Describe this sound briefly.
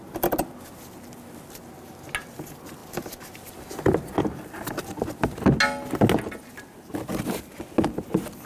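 Hands routing a wheel-speed sensor wire through a wheel well: irregular clicks and taps as the wire's plastic clips are pressed into the plastic fender liner.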